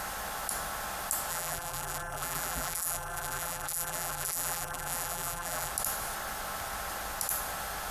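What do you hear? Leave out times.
Computer mouse button clicking, about a dozen sharp clicks at uneven intervals.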